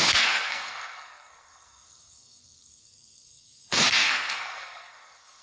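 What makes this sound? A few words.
rifle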